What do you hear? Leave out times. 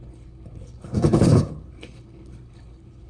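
Gloved hands quietly handling and shaping soft dough in a metal mixing bowl, with faint small rustles and taps over a low steady hum.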